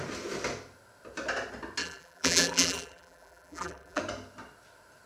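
Crockery being handled in a kitchen, clattering in about five short bursts.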